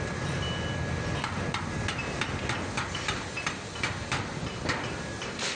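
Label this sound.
hammer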